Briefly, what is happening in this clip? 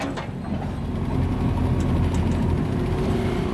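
JCB 3DX ECO backhoe loader's diesel engine running hard as the backhoe arm pushes against the base of a big tree, its note swelling and easing with the load, with a few knocks along the way.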